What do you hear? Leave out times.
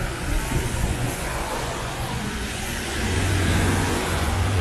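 A motor vehicle passing close by on a city street.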